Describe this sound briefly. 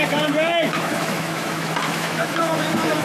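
Scattered voices calling out around a canoe polo game.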